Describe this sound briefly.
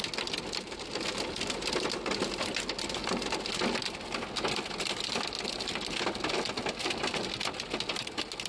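Hail and heavy rain pelting a car's roof and windshield, heard from inside the car as a dense, fast, unbroken patter of hard hits.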